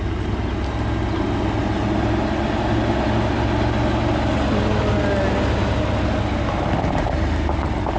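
Ford F-150 pickup's engine running, a steady low drone. A few sharp crackles come near the end.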